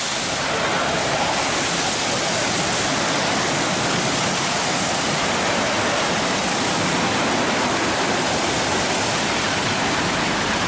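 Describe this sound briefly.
WashTec SoftWash gantry car wash in its brush stage: spinning roof and side brushes scrub the car while water sprays steadily.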